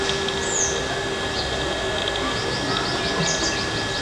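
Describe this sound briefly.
Small birds calling in the background.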